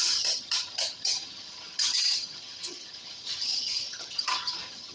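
An egg tapped about six times in quick succession against the rim of a stainless steel bowl to crack it, followed by a louder crunch of the shell about two seconds in and one more sharp tap later on.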